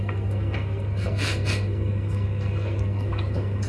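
Two people chewing pizza with a hard, crisp crust: scattered small crunches, mouth clicks and breaths over a steady low hum that cuts off near the end.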